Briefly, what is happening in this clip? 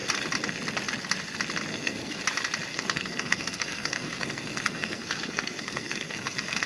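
Bicycle tyres rolling over a gravel path: a continuous crunching crackle with small irregular clicks and rattles.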